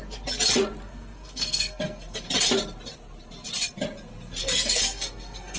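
New Holland TM140 tractor heard from inside the cab while driving across a field: a steady low engine drone, with irregular metallic clinks and rattles every second or so.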